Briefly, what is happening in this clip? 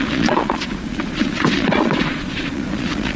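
Tennis rally on a clay court.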